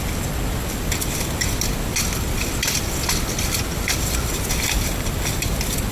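Pollaxes and plate armour clashing as two armoured fighters trade blows: an irregular run of sharp clacks and metallic clinks, a dozen or more, the sharpest about two and a half seconds in.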